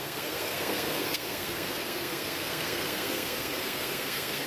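Heavy rain falling hard, a steady even rush, with water pouring off the roof edge.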